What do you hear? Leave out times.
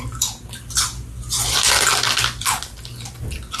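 Person biting and chewing Fritos corn chips, a run of short crisp crunches.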